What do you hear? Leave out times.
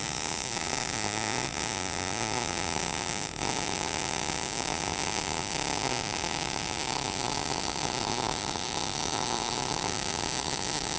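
MIG welding arc with .030 ER70S-6 wire under C25 shielding gas at about 17 volts, running steadily in short-circuit transfer during a fill pass on steel pipe.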